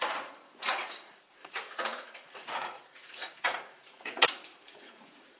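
Footsteps crunching over broken concrete and plaster debris, irregular, about one to two steps a second, with one sharper crack about four seconds in; the steps stop about four and a half seconds in.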